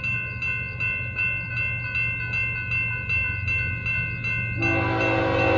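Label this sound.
crossing bell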